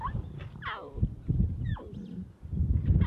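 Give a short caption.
Lion cubs calling for their mother: about four high mewing calls, each sliding steeply down in pitch.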